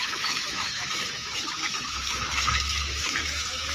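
Water from a garden hose running and splashing as a German Shepherd is washed down, a steady rush.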